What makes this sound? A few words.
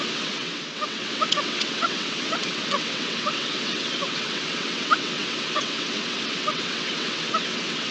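bird wings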